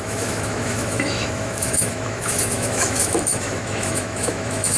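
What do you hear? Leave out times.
Fingers mixing and squeezing rice on a steel plate: scattered small wet clicks and crackles of rice pressed against the metal.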